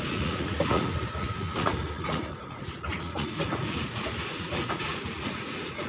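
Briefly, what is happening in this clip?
Freight wagons loaded with steel rails rolling past at close range: a steady rumble and clatter of wheels on track, with brief high wheel squeals now and then.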